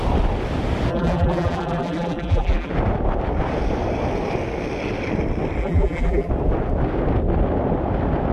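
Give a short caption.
A vehicle at speed.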